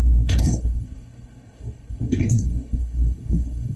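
Computer keyboard keys clicking faintly in short runs of typing, with a pause between them.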